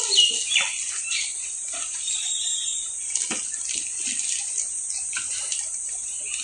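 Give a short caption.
Plastic wrapping crinkling and kraft packing paper rustling as storage containers with steel lids are taken out of a cardboard box. Knocks and clinks come as the containers are set down on a stone counter.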